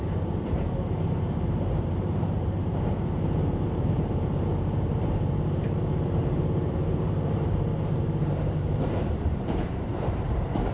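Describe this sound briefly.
Diesel railcar heard from inside the passenger cabin. The engine drones steadily under power.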